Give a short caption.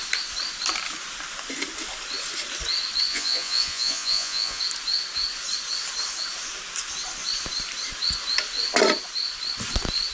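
Sharp knocks and a patter of clicks from something being handled.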